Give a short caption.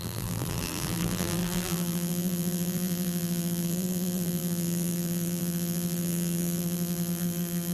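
Multirotor drone's electric motors and propellers spinning up for takeoff.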